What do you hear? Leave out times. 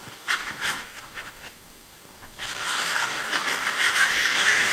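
A person sliding down a steep sandstone slope.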